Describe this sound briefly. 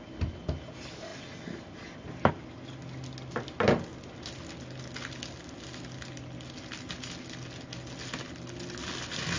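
A few sharp clicks and knocks of plastic containers being closed and set on the counter.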